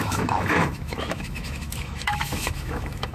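Coiled stainless-steel braided fuel lines being moved by hand over carpet and plastic trim: faint rustling and scraping, with a sharp click about two seconds in.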